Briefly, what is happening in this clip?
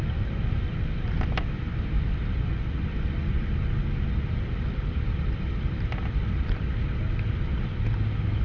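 Steady wind rumble on an action camera's microphone.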